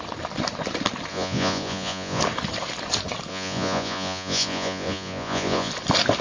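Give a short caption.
Geothermal mud pool bubbling: thick hot mud plopping and popping in a steady, irregular stream of short bursts.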